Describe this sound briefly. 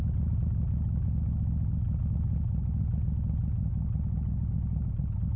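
Harley-Davidson Softail's 124 cubic inch S&S Evo V-twin running at low city speed.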